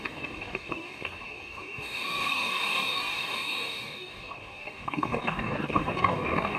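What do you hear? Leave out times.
Scuba diver breathing through a regulator.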